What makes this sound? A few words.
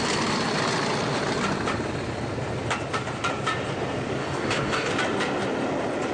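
diesel locomotive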